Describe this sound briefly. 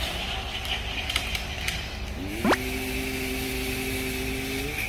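Outdoor background noise: a steady rush with a low rumble, broken by a couple of abrupt cuts.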